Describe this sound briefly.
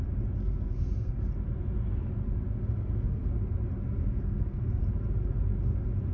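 Steady low rumble of a car driving, heard from inside the cabin.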